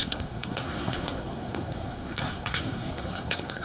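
Knife cutting cooked meat off a roasted deer leg bone on a wooden board, with irregular sharp clicks and ticks.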